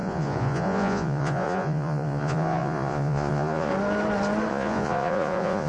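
Rally car's engine heard from inside the cockpit at stage pace, its pitch rising and falling repeatedly, with a longer high stretch about two-thirds of the way through before it drops. Scattered sharp clicks sound over it.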